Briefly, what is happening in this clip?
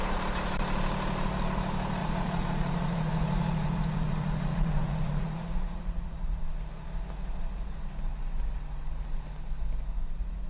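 Steady low engine hum, as of a vehicle idling.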